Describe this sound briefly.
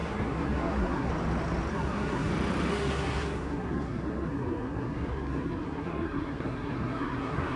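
Motorcycle engines of a group of sport bikes running and revving on an open road, over general traffic noise, with a couple of short horn toots.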